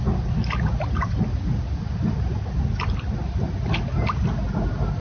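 Small splashes and gurgles of water from a hooked tilapia struggling at the surface, a few sharp ones scattered through, over a steady low rumble.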